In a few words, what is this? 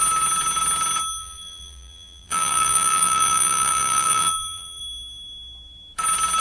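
telephone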